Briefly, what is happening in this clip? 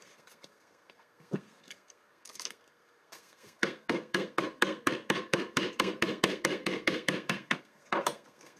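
Cordless drill backing out the screws of a ShurFlo RV water pump's pressure switch housing.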